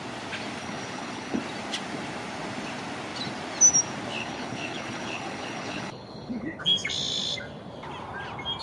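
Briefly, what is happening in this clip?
Male red-winged blackbird giving a few short, high calls, well spaced, over steady background noise.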